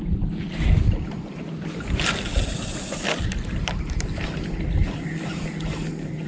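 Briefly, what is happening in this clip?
A small boat's motor running steadily at low speed, a low hum with water and wind noise around it. A few light clicks are heard over it.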